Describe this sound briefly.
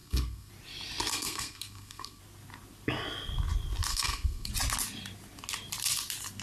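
Crinkling and rustling of small plastic and paper tackle packets being handled and opened on a wooden tabletop, with many sharp irregular crackles and a few dull thumps.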